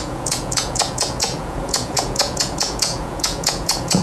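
Rapid, irregular clicking while the laptop running the mixer software is operated, about four sharp clicks a second.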